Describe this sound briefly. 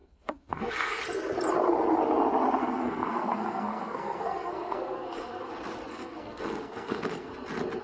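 Saeco Nina Plus espresso machine's steam wand hissing loudly. After a cut, the wand steams milk in a stainless steel pitcher, with a whine that falls in pitch and fades.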